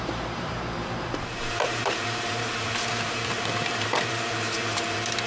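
Sharp clicks and knocks of parts and a cardboard box being handled: two close together about two seconds in, another about four seconds in, and a few light ticks near the end. A faint steady hum sets in just before the first clicks.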